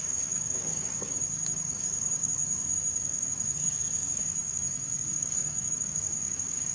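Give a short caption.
Insects trilling in a steady, high, unbroken whine, over a low rumble.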